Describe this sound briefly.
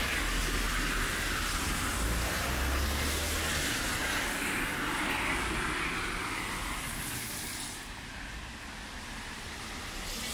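Traffic on a rain-wet city street: tyres hissing on the wet road as vehicles pass, swelling and fading several times, over a steady hiss of rain.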